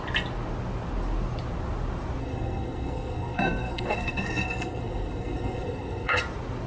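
Metal ladle clinking against a glass bowl as cold broth is poured over noodles: two sharp, ringing clinks about three seconds apart, with light clinks and pouring between them and a couple of faint taps earlier.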